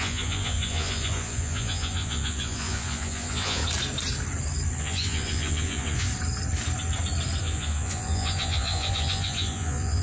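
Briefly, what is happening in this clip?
Swamp insects trilling.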